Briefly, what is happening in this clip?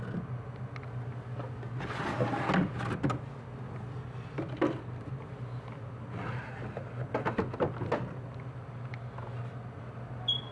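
Wooden drawers of an old cabinet being pulled out and pushed back in, with irregular wood-on-wood knocks and sliding scrapes, over a steady low hum.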